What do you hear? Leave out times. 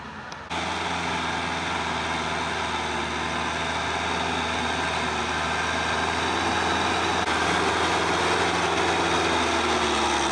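Kubota L5018 tractor's diesel engine running under load while pulling a rotary tiller through the soil. The engine sound swells and fades several times as the tractor comes near and moves away, and its pitch bends up and down.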